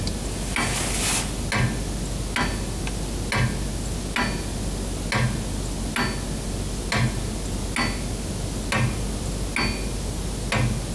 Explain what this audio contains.
Sound effects > Objects / House appliances
The sound of a longcase clock ticking recorded from inside the clock housing.
clock, grandfather, tick